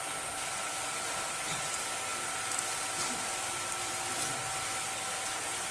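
Steady hiss of background noise with two faint, steady tones running through it, the noise of the lecture's recording and sound system with no one speaking.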